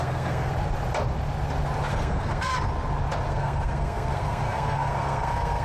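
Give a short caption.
Heavy diesel engine of road-building machinery running steadily, with a few sharp clanks scattered through.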